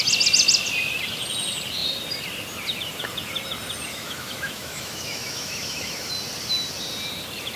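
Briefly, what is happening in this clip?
Outdoor bird sounds: small birds chirping and warbling high over a steady background hiss.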